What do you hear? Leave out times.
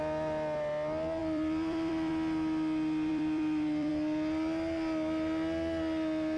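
Suzuki GSX-R1000's inline-four engine held at steady high revs.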